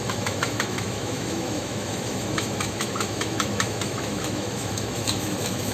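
Wire whisk beating thin tamarind liquid with spice powders in a stainless steel bowl: quick, irregular clicks of the wires against the steel as it swishes through the liquid, busiest around the middle.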